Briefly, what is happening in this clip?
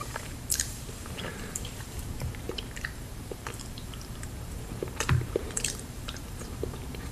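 Close-miked ASMR eating sounds of chocolate tiramisu cake: chewing and scattered mouth clicks.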